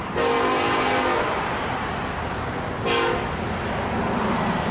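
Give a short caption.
Freight locomotive's multi-chime air horn sounding the grade-crossing signal.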